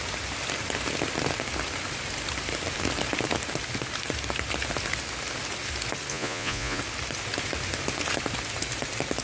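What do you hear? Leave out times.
Steady rain, with many close, sharp raindrop hits scattered through it.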